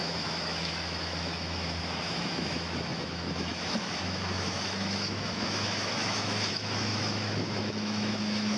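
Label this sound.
boat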